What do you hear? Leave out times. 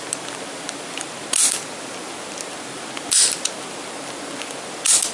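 Brass Best interchangeable-core padlock being worked with its key: a few light clicks as the key slides in.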